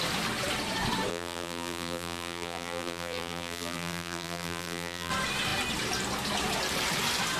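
Water trickling and splashing in a live seafood tank as hands work in it, with water streaming and splashing off a mesh bag lifted out near the end.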